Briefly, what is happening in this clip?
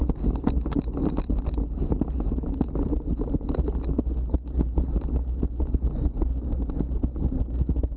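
Mountain bike ridden over a rough forest trail: steady wind rumble on the action camera's microphone, with frequent knocks and rattles from the bike over the rough ground.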